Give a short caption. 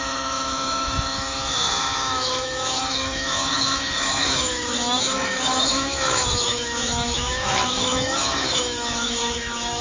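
Align T-Rex 700 radio-controlled helicopter flying 3D aerobatics.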